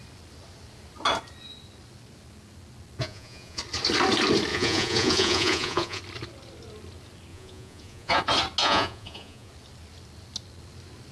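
Boiled penne and its cooking water poured from a metal pan into a perforated steel colander: a splashing rush of water lasting about two seconds. A metal knock comes before it, and a few clanks of the pans follow near the end.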